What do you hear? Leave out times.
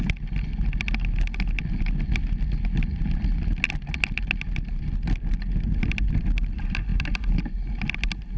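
Bicycle riding a bumpy dirt forest trail: a loud rumble of wind on the microphone and tyres on the ground, with frequent short clicks and rattles over bumps.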